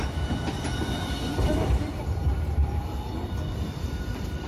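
Hiroden Green Mover LEX low-floor tram passing close by, its wheels rumbling on the street rails with a few knocks about two seconds in.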